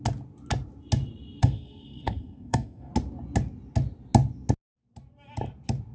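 Ginger being crushed on a shil-nora, a flat stone slab with a stone pestle: steady knocks of stone on stone, about two and a half a second, with a brief break about four and a half seconds in.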